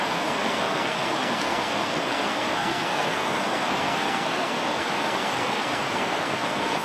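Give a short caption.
A fast, shallow river running over rocks in rapids, a steady rush of water.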